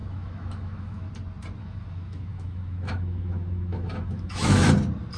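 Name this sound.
cordless drill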